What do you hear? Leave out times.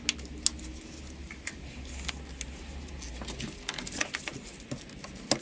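Gloved hands working hoses and wiring connectors in an engine bay: scattered sharp clicks and light rattles of plastic and rubber parts, over an on-off low hum.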